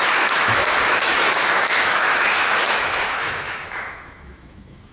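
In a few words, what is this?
applause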